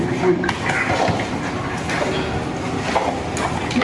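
People talking in a room, with a few light clicks scattered through.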